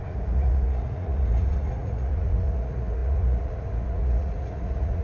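Cruise boat's engine droning with a steady hum, under a heavy low rumble that swells and fades about once a second.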